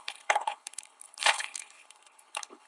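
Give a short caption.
Dry white clay being crunched: irregular crisp crunches and crackles as lumps are chewed and crumbled, some much sharper than others.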